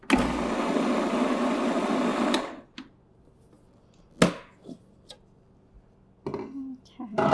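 Food processor running for about two and a half seconds, blending hummus toward smooth, then stopping. A sharp click comes a couple of seconds later.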